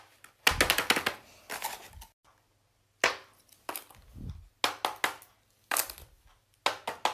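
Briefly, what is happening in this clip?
Fidget toys being handled and set down on a paper sheet: irregular taps, clicks and thuds, some in quick clusters.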